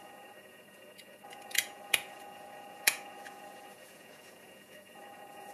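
Small plastic scale-model parts clicking in gloved fingers: three short sharp clicks about two and three seconds in, over a faint steady hum.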